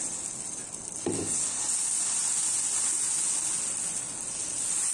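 Adai batter sizzling steadily on a hot cast-iron dosa tawa while it is spread with a ladle, with a sharp knock about a second in.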